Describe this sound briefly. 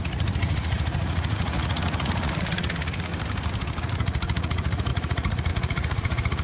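Motorised wooden longboat's engine running under way, a steady low pulsing chug, with rushing water and wind over the top.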